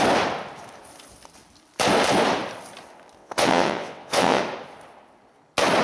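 Five single shots from a semi-automatic carbine, fired at uneven intervals of one to two seconds. Each is a sharp crack followed by a long echoing tail.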